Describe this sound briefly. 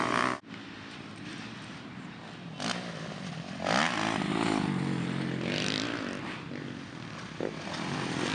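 Motocross bike engine revving up and down as the bike is ridden round a dirt track.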